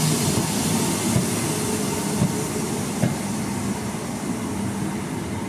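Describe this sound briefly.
Electric multiple-unit passenger train pulling out of the platform and moving away.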